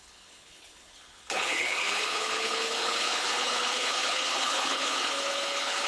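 Electric mixer grinder switching on about one and a half seconds in and running steadily, grinding a green masala of ginger, garlic, fresh coconut, coriander and green chillies. Its motor whine rises briefly as it spins up, then holds.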